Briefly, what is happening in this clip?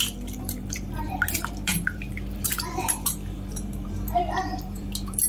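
Bitter gourds being washed by hand in water in a steel bowl: irregular splashing and dripping, with the gourds now and then knocking against the metal. A steady low hum runs underneath.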